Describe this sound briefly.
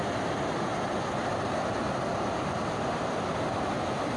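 Shallow rocky mountain stream rushing steadily over rapids and a low weir.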